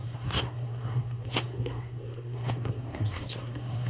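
A sheet of paper being handled and creased by hand for origami, with crisp rustles. Three of them are sharper and louder than the rest, about a second apart.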